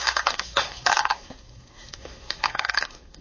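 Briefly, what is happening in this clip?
Close-miked eating.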